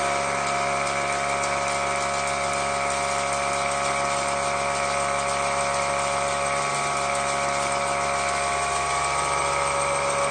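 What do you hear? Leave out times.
A CNC milling machine face-milling steel, the spindle and cutter running with a steady whine made of several tones.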